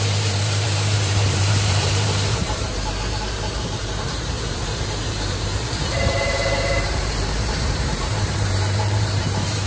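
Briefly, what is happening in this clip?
Vibratory bowl feeder of a screw and bonded-washer assembly machine running: a low hum with bonded washers rattling through the bowl, over a steady hiss.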